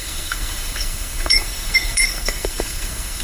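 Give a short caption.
Metal valve puller tool clicking and scraping inside a John Beam R2020 pump head as a valve seat is wiggled loose.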